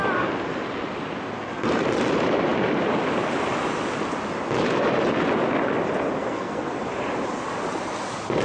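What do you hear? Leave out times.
Fireworks going off in a dense crackling barrage.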